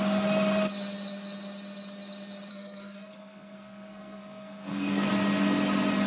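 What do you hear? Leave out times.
Metal lathe cutting an internal thread in a steel gear, with the spindle humming steadily.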